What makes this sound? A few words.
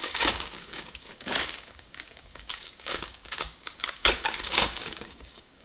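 foil wrapper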